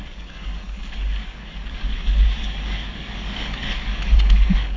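Wind buffeting an action camera's microphone in swelling gusts, over the hiss and crunch of mountain bike tyres rolling down a wet, stony trail, with a few clicks of loose stones.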